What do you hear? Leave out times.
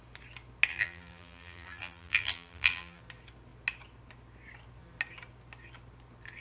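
Scattered sharp clicks and taps of a kitchen utensil knocking against a dish while meatloaf glaze is scraped out and spread, with a low steady hum underneath.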